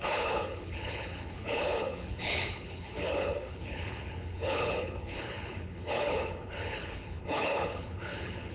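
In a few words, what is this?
breathing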